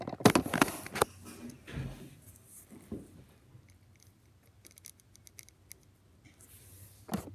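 Lined paper being handled and rustled on a table, then faint small scratching ticks of a pen drawing on the paper, and a single knock near the end.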